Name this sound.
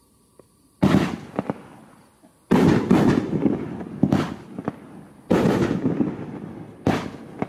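fireworks cake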